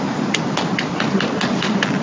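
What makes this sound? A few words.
finger snapping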